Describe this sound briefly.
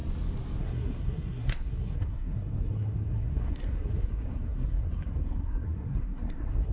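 Car driving in traffic: a steady low rumble of engine and road noise.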